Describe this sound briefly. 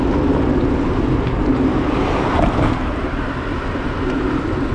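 Steady wind rumble on the microphone of a moving bicycle, with cars passing on the road alongside now and then.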